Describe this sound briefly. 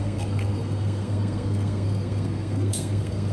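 Soft wet squelching of raw trout flesh and roe skein as gloved hands pull the skein out of the fish's belly, with a few faint clicks, over a steady low hum.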